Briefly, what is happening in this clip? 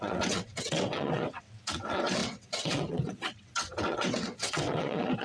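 Thin plastic candy-bar wrapper crinkling and crackling in irregular bursts as it is handled and pressed against a fingerboard.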